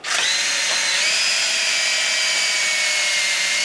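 DeWalt cordless drill drilling a pilot hole into a glued-up wooden breadboard. The motor whines at a steady pitch that dips slightly about a second in, then rises briefly just before it stops.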